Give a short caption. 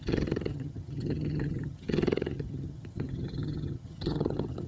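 F2 Savannah cat purring loud and steadily, the purr swelling and fading in an even rhythm with each breath in and out.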